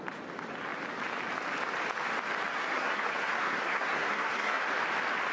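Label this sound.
crowd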